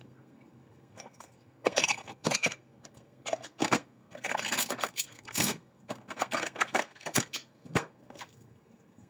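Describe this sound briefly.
Plastic bowls, cups and metal utensils clattering as they are washed and stacked.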